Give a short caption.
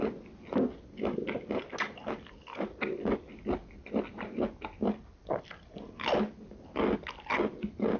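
A person biting into and chewing crunchy vegetables.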